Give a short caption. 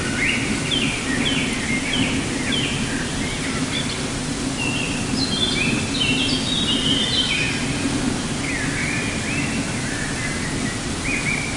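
Wild birds singing, short repeated notes and phrases coming in runs throughout, over a steady low hum.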